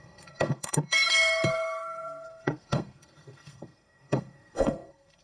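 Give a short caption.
Sharp, irregular knocks of cooking utensils against cookware.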